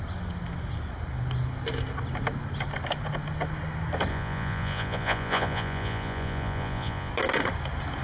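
Small clicks and taps of a Torx screwdriver backing screws out of the plastic top cover of a Kohler Courage XT-7 mower engine's recoil starter, over a faint low hum. About seven seconds in comes one short, loud clatter.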